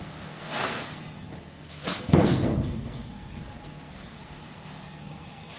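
Fire hose nozzle spraying water in three short bursts, the longest and loudest about one and a half to two and a half seconds in, over a steady background hiss.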